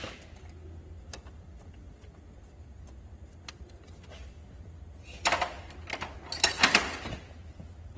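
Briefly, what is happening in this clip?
Hand tools clinking and knocking on metal and plastic engine parts during engine-bay work.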